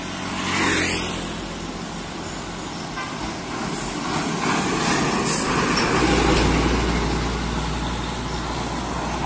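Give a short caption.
Roadside traffic.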